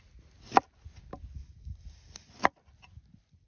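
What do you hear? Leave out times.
Broad-bladed knife chopping a corn cob into rounds on a wooden cutting board.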